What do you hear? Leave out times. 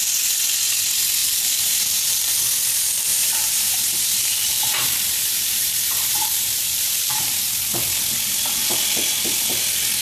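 Boiled eggs and tomato slices sizzling in oil in a frying pan, with a knife scraping as they are turned.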